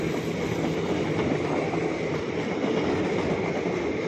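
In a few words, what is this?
passenger train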